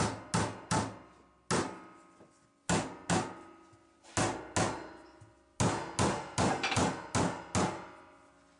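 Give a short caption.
Hammer driving nails into a timber frame.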